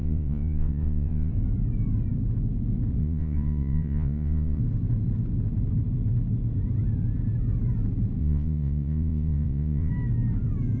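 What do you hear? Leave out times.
Steady low rumble of an airliner cabin in flight: engine and airflow noise. Faint voices come and go over it.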